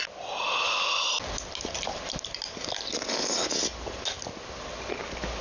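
Metal spoon scraping and clinking against a small nonstick frying pan as a fried egg is scooped up and eaten: a longer scrape in the first second and a half, then scattered sharp clicks and another scrape about three seconds in.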